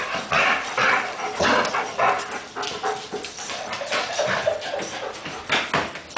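Dog barking and yipping in short, sharp bursts, about two a second for the first couple of seconds, then fewer and softer ones, with a short cluster again near the end.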